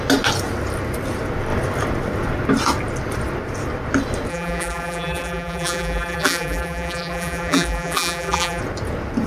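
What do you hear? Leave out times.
Metal spoon stirring a thick semolina and chopped-vegetable mixture in a ceramic bowl, clinking sharply and irregularly against the bowl's rim and sides, with soft squishing in between.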